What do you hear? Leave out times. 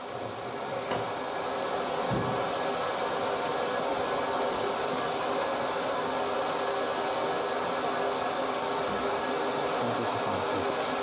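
Steam locomotive venting steam.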